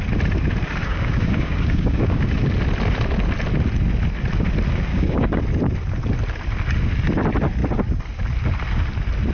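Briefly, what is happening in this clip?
Wind buffeting the microphone of a full-suspension mountain bike descending fast on loose gravel, with the tyres crunching and the bike rattling over the stones.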